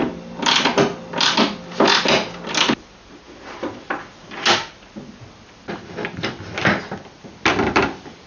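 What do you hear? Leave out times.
A run of sharp wooden clicks and knocks from a handmade wooden cabinet lock being put back together and worked by hand, its wooden parts clacking against each other.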